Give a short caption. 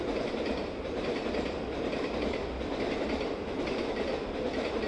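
Coaches of a passenger express train running through at speed without stopping, their wheels clattering over the rail joints in a steady rhythm over a continuous rumble.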